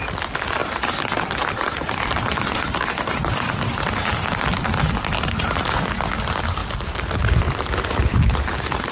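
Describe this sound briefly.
Footsteps through wet grass with rustling of clothing and the handheld phone, a steady run of small crackles and ticks.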